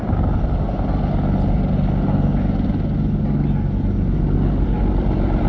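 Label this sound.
aircraft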